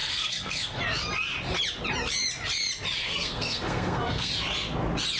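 A flock of caged ringneck parakeets squawking and screeching together: a dense chorus of many overlapping shrill calls that rise and fall.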